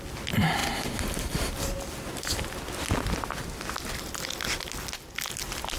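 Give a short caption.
Plastic wrapping of a block of bee candy (fondant) crinkling and crackling as it is handled and torn open, in irregular rustles and clicks.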